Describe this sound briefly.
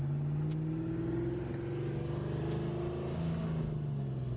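Ford 4.6 modular V8 under way, heard from inside the cabin, its note climbing and dropping several times as the car accelerates and eases off. It is still misfiring slightly, which the owner puts down to a bad ignition coil.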